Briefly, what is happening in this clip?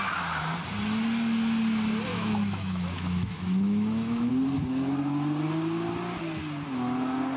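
BMW M3 E36 rally car's straight-six engine driven hard, its pitch rising through the revs and falling back several times at gear changes and lifts as the car passes.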